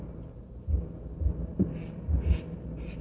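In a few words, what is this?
foam brush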